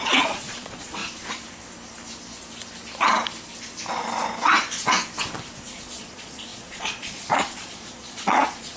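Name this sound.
dog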